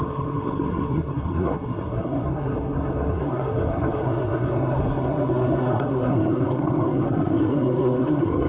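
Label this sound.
motorcycle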